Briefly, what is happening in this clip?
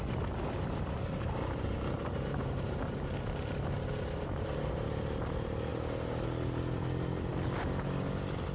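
Motobi Evo 200 motorcycle engine running at a steady cruise.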